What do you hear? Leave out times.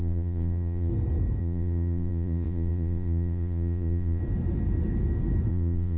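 Boeing 737-800's CFM56-7B turbofan engines spooling up to takeoff thrust, heard inside the cabin.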